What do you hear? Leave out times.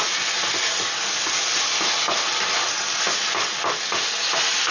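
Rice, minced chicken and vegetables sizzling in a frying pan while a wooden spatula stirs and turns them, with frequent clicks and taps of the spatula against the pan.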